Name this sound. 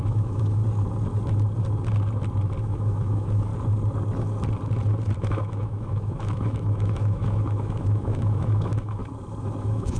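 vehicle engine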